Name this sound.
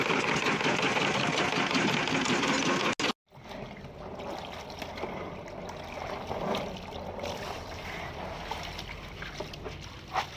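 nail gun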